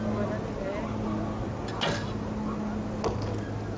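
A recurve bow is shot: the string snaps sharply on release about two seconds in, and the arrow strikes the target about a second later with a smaller click. A low steady hum runs underneath.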